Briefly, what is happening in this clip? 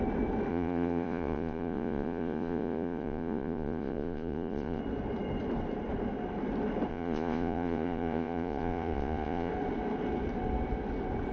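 Backfire Zealot electric skateboard's motors whining steadily at riding speed over a dense low rumble of the wheels rolling on pavement. The whine rises a little in pitch.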